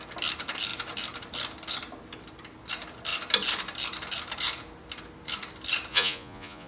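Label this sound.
ratchet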